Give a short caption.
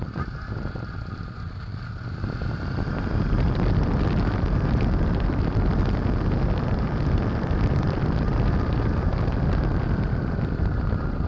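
Honda Shadow Aero 750's V-twin engine running at road speed under way, mixed with wind noise on the microphone.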